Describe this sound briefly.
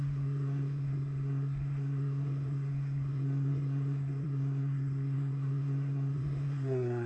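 Electric motor and three-blade pusher propeller of a Finwing Penguin FPV plane droning at a steady pitch, heard from the onboard camera.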